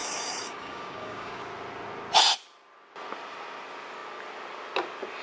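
Compressed air hissing from a scuba set as the BCD is inflated from the tank, the hiss stopping less than a second in. A short, loud rush of air follows about two and a half seconds in, then a few light clicks.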